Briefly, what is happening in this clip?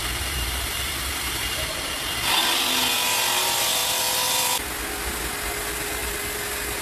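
Donatoni Jet 525 CNC bridge saw's diamond blade cutting a water-cooled stone slab: a steady grinding whine of blade on stone over the machine's running noise. The loudness jumps suddenly several times where the footage is cut between takes.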